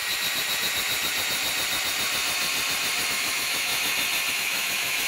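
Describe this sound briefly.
Metabo SB 18 LTX-3 BL Q I 18-volt brushless cordless drill in first gear, driving an 8 mm by 300 mm screw into timber without a pilot hole.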